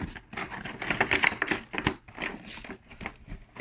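Packaging crinkling and rustling as a tray of loose die-cast toy cars is taken out and handled: a dense run of irregular crackles.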